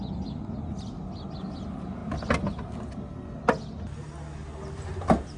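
Porsche Taycan boot lids being worked: four short, sharp clicks and knocks of the lid and its latch, spread over a few seconds, over a steady low rumble.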